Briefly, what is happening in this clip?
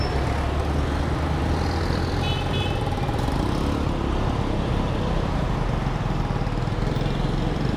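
Busy city street traffic: steady motor-vehicle engine and road noise.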